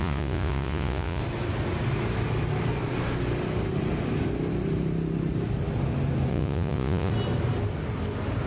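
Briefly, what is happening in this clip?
Busy road traffic: a steady wash of cars and motorbikes passing.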